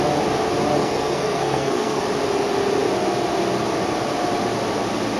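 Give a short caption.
Inside a 2010 NABI 31-LFW CNG transit bus with a Cummins L Gas engine and ZF transmission: the engine and drivetrain whine, wavering in pitch.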